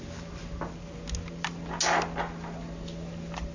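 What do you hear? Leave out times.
Scattered light clicks and taps of handling.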